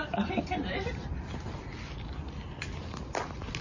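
A single sharp clack about three seconds in, from a wooden croquet mallet striking a ball, followed shortly after by a fainter knock, against quiet outdoor background.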